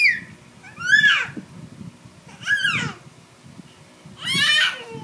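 Baby squealing: four high-pitched calls, each rising then falling, about a second and a half apart.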